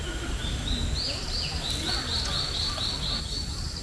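A faint series of short, high chirping calls, about four a second, each dipping slightly in pitch, over a low steady background rumble.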